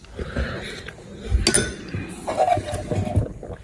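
A single sharp clink of a metal spoon against a ceramic bowl, a little under two seconds in, among faint handling noise.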